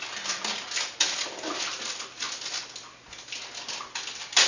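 Gift-wrapping paper crinkling and tearing as it is pulled off a present by hand: irregular crackles and small rips, with one louder rip near the end.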